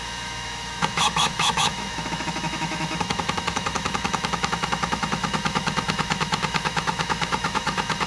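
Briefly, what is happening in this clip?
Hitachi DK505-2 26 MB stepper-motor hard drive running, with its spindle whine steady under everything.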